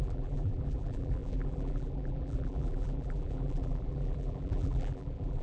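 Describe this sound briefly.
A Fiat Ducato van's engine and road noise inside the cab while driving, a steady low rumble.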